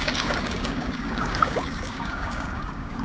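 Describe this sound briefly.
Small waves lapping and trickling against shoreline rocks: a steady soft wash of water with light clicks and splashes.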